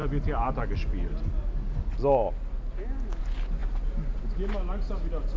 We are joining here a guided tour through the city’s art and artists’ quartiers, the “Martin-Luther Viertel” in Hamm. Chairman Werner Reumke leads members of the area’s support associations (“Förderverein des Martin-Luther-Viertels”) through the neighborhood. Only two weeks to go till the big annual Arts-Festival “La Fete”…
Wir folgen hier einer ausserordentlichen Stadtführung durch das Martin-Luther-Viertel, das Kunst und Künstlerviertel der Stadt. Werner Reumke, Vorsitzender des Fördervereins begeht das Quatier zusammen mit Vereinsmitgliedern. Nur noch zwei Wochen bis zum grossen jährlichen Kunst- und Kulturfest “La Fete”…
recordings are archived at: